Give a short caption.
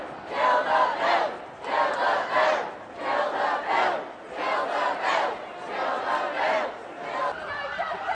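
Crowd of protesters chanting a short slogan in unison.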